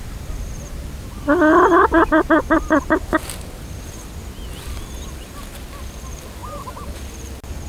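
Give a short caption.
White chicken clucking in rapid runs of repeated calls.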